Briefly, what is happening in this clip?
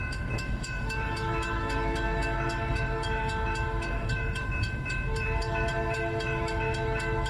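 Railroad grade-crossing signal bell dinging rapidly and steadily.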